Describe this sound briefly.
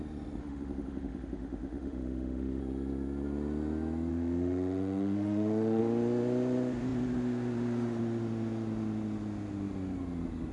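Motorcycle engine, heard from inside the rider's helmet.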